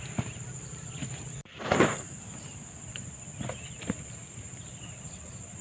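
Insects buzzing in a steady, high-pitched drone, with a few faint ticks and rustles. About two seconds in there is one brief, louder rush of noise.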